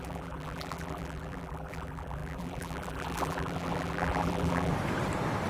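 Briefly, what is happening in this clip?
Sea waves breaking and washing over a rocky shore.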